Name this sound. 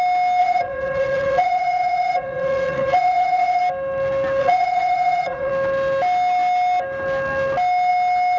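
level crossing alarm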